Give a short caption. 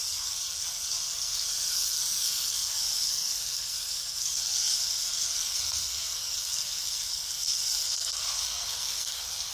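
Hot oil sizzling steadily in a wok as spoonfuls of batter deep-fry into fritters.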